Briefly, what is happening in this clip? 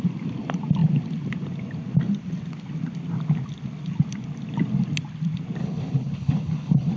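Underwater sound picked up by a submerged camera while snorkeling: a steady, muffled low-pitched wash of moving water, broken by many scattered sharp clicks and taps.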